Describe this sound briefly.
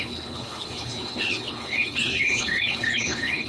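Wild birds chirping in a marsh chorus.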